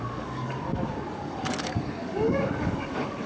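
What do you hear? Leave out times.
A siren wailing slowly.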